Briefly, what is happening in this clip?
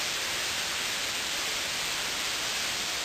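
Ground fireworks (nar tal-art) burning and spraying sparks with a loud, steady hiss.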